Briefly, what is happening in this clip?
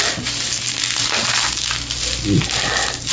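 Bubble wrap crinkling and rustling as hands work a hatching egg out of its individual wrapping, with small faint crackles.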